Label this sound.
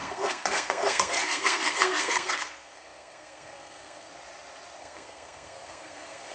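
kitchen utensil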